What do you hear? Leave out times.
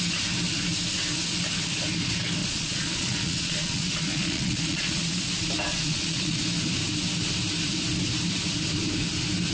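Minced pork, red chilies and fava beans sizzling in a hot wok while a metal spatula stirs and scrapes through them.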